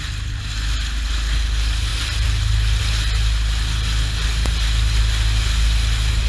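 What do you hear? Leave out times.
Outboard motor of a RIB tender boat running steadily under way, with wind buffeting the microphone and water rushing past the hull.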